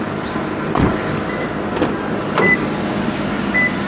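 Two sharp knocks, about a second in and again past the middle, with a softer click between them, over a faint steady background: a car's doors being handled.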